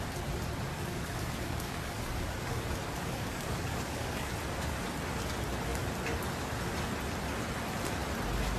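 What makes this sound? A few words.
rain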